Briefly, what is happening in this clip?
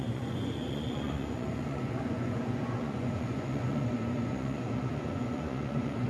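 Taiwan Railways EMU800 electric multiple unit pulling into the platform, its low running hum growing steadily louder as it approaches and slides past.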